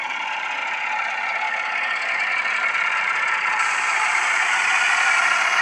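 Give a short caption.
ESU LokSound decoder playing its Class 08 diesel shunter engine sound through the model locomotive's small speaker as it runs, with some clatter and rattle.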